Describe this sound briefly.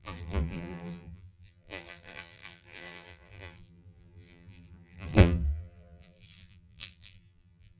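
Hands twisting and pinning up a section of hair.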